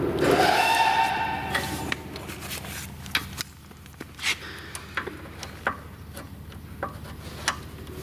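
Scattered small sharp clicks and taps of crimped spade terminals and a small micro-switch sensor being handled and unplugged, over a steady low hum. A brief pitched sound about half a second in is the loudest thing.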